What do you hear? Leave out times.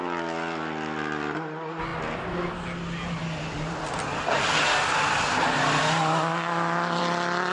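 Rally car engines at full throttle on a stage. The first car accelerates hard up through the gears, its pitch climbing and dropping back at each quick shift.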